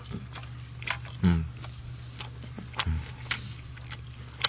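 Close-miked chewing of a mouthful of food, with wet mouth smacks and clicks and a couple of short low hums of the voice. Sharper clicks come near the end. A steady low hum runs underneath.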